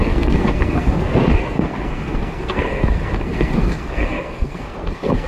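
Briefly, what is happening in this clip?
Mountain bike riding down a dirt forest trail: knobby tyres rolling over earth and roots, with the chain and frame rattling and knocking over the bumps.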